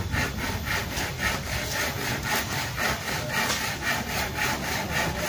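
Steady rhythmic scraping, about three strokes a second.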